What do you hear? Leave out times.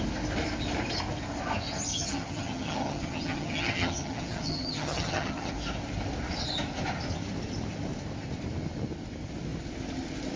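Diesel construction machinery, a Komatsu PC240 tracked excavator with Caterpillar machines, working a pile of demolition rubble: a steady engine drone under constant rattling and clatter.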